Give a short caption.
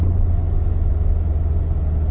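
C7 Corvette's V8 engine heard from inside the cabin, running at low revs, about 1,000 rpm, while the car rolls along at walking-to-jogging pace.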